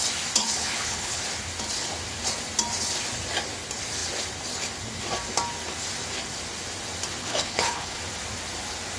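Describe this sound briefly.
Metal spatula stirring onions, tomatoes and spices frying in oil in a steel karahi.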